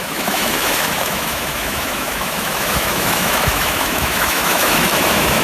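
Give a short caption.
Small sea waves washing and splashing over a rocky shore.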